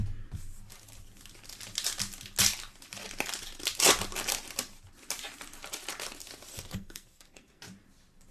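Foil wrapper of a trading-card pack crinkling as it is torn open by hand, with several loud sharp crackles in the first half, then quieter rustling as the cards are handled.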